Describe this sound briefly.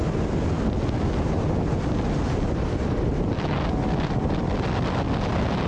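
Heavy wind noise rushing over the microphone of a Kawasaki Ninja ZX-10R riding at speed, with the bike's inline-four engine note faint and steady beneath it.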